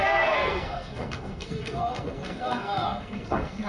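Spectators' voices shouting in a reverberant hall, loud at first and fading after about half a second, with quieter voices and a few scattered dull thuds later on.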